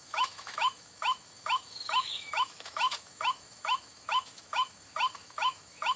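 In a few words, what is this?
waterhen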